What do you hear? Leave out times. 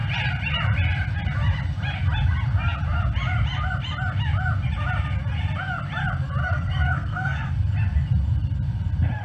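A chorus of birds calling at once.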